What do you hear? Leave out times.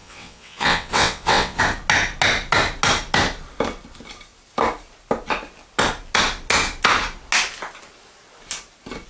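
Carving axe hewing a green maple spoon blank on a wooden chopping block.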